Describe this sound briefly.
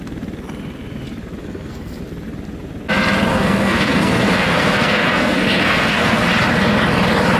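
Tour helicopter noise: a quieter low rumble.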